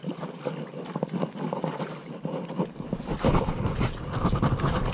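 Crackle and rustle of leaves and twigs, with the knocks of handled fishing gear, as an angler scrambles through shoreline brush to land a hooked fish. Rumbling handling noise on the camera's microphone starts about three seconds in.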